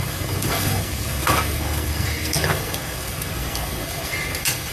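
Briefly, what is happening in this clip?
A spatula knocking and scraping against the pot as chicken pieces are stirred, a dozen or so sharp irregular clacks, over a steady low sizzle of the chicken cooking off its juices.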